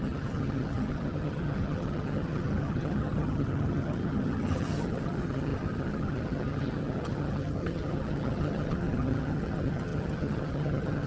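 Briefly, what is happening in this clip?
Steady city traffic on wet streets.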